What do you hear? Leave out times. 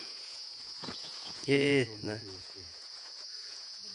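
Steady high-pitched insect chorus.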